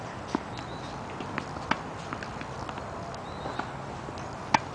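Tennis balls being struck with rackets and bouncing on a hard court during a feeding drill: scattered sharp pocks, the loudest about four and a half seconds in.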